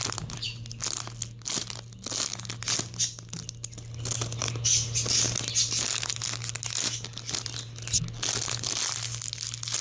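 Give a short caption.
Hands squeezing and handling soft foam squishy toys.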